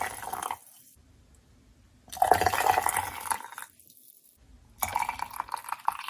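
Chicken broth poured from a ladle through a plastic canning funnel into a glass mason jar: three ladlefuls in turn, each a short splashing pour.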